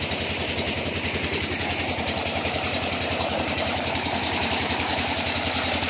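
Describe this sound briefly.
Old diesel engine running steadily, driving a water pump, with the pumped water gushing from the outlet pipe and splashing into a tank.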